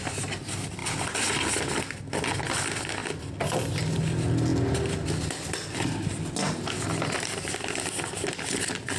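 Stiff brown wrapping paper crinkling and rustling as it is pushed through fried rice to scoop it up, with frequent small crackles and scrapes.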